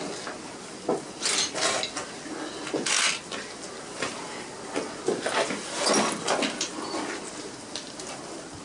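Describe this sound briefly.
Low background with scattered short rustles and knocks, about half a dozen louder ones spread irregularly through it.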